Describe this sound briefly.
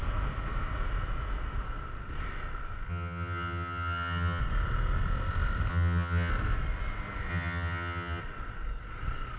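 Zontes GK 350 motorcycle's 350 cc engine running under way on a test ride, its pitch rising and falling several times as the rider speeds up and eases off.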